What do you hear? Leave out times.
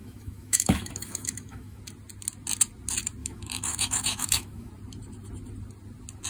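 A die-cast Tomica model car handled close to the microphone: fingers rubbing, scraping and clicking against its metal body and plastic chassis as it is pressed and turned.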